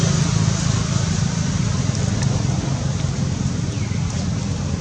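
Steady low rumble of outdoor background noise, with a few faint ticks and a short high chirp about four seconds in.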